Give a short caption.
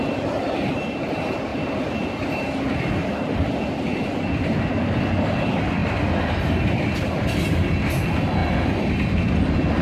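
Canadian Pacific freight train's tank cars and autorack cars rolling past close by: a steady loud rumble of steel wheels on rail, with clicks as wheels cross rail joints and a thin high steady tone over it.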